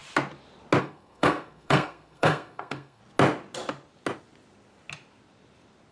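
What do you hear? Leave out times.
A mallet knocking on a mahogany chair frame to drive its joints apart for salvaged parts.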